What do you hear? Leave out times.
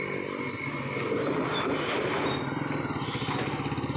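A motorcycle engine running as the bike rides past.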